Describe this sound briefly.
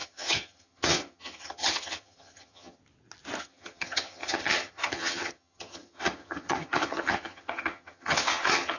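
Stiff clear plastic blister pack being slit with a utility knife and pried apart by hand: irregular crackling and crinkling of hard plastic.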